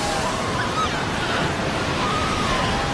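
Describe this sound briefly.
Surf breaking and washing over a packed crowd of Cape fur seal pups, with a steady rush of foaming water and faint, wavering bleats from the pups.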